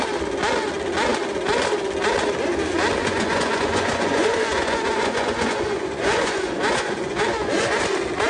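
Several sportbike engines revved repeatedly while standing, their pitch climbing and dropping in quick overlapping blips.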